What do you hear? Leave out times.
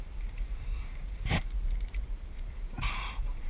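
Steady low wind rumble on the microphone.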